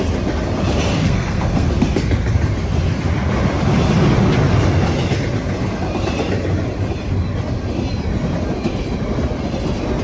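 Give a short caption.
A long CN freight train's cars rolling past, the wheels clicking in a steady rhythm over the rail joints.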